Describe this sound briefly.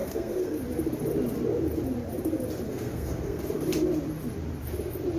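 A flock of domestic pigeons cooing continuously, many voices overlapping, with a few scattered light taps.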